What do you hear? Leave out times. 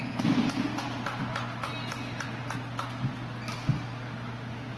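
Badminton rally: sharp racket-on-shuttlecock hits and short squeaks of shoes on the court mat.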